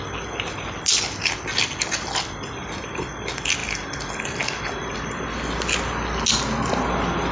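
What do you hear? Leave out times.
A person chewing crunchy bamboo-shoot salad close to the microphone: irregular crisp crunches and clicks.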